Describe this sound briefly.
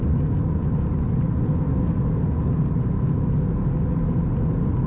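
Steady cabin noise of an Airbus A319 on the ground just after landing: a rumble from the airframe and wheels.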